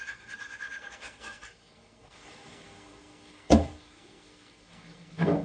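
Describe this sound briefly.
A handheld rotary tool with a conical bit grinds a black blowtorch knob with a steady high whine.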